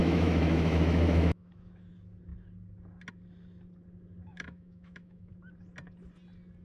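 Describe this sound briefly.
Evinrude 250 V6 two-stroke outboard motor running steadily as the bass boat moves through the water.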